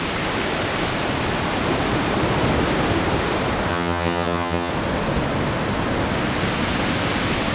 Koto island, Taiwan - sound of the waves
sound of the waves
Zoom H6 + Rode NT4
Lanyu Township, Taitung County, Taiwan, 29 October 2014, 11:55